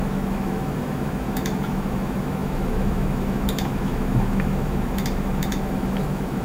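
A few light clicks at a computer, several in quick pairs, over a low steady hum.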